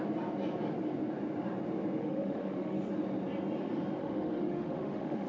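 A steady, loud rumbling noise that holds at an even level, with indistinct voices mixed in.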